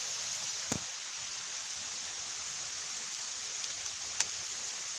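Heavy rain coming down in a steady hiss. Two sharp ticks stand out, one about half a second in and a louder one about four seconds in.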